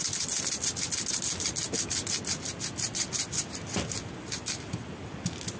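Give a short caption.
Packaging rattling and crinkling in the hands as purchases are put away.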